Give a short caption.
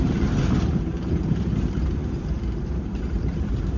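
Steady engine and tyre rumble of a moving car, heard from inside its cabin.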